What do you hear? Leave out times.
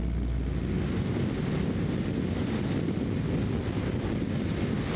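Honda NC750X's parallel-twin engine running steadily on the road, its pitch climbing a few times as it accelerates, with wind noise over the microphone.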